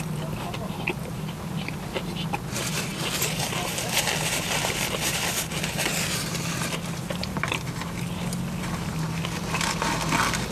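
A person chewing a mouthful of burger with the mouth closed, faint wet mouth sounds over a steady low hum. A single sharp click comes about seven and a half seconds in.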